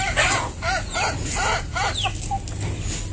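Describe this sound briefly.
A flock of brown hens clucking as they feed.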